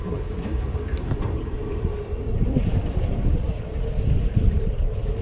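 Tour boat's inboard engine running steadily underway, a constant low rumble with a steady hum over it.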